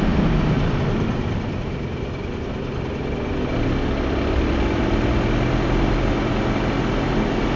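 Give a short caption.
A car's engine running with road noise.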